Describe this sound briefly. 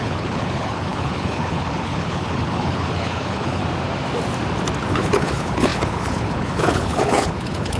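Scattered light metallic clinks and clatters of small gear being handled, over a steady rushing background noise.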